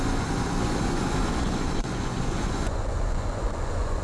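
Honda CB500X parallel-twin engine running while ridden at road speed, mixed with wind and road noise; the higher hiss drops away about two and a half seconds in.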